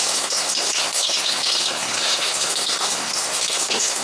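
Breaded chicken croquettes deep-frying in very hot oil in a wok, a steady bubbling crackle and sizzle. A couple of sharper clicks stand out about three and four seconds in.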